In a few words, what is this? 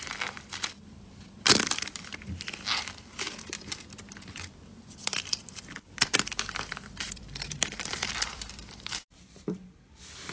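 slime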